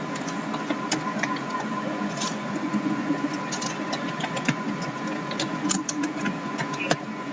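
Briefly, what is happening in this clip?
Computer keyboard typing: quick, irregular key clicks over a steady electrical hum.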